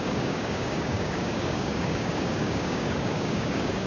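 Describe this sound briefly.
Waterfall rushing: a steady, even sound of falling water with no rise or fall.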